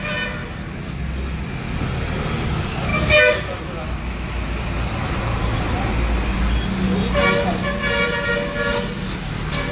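Street traffic with vehicle horns over a steady low engine rumble, with one short loud honk about three seconds in and longer horn tones near the end.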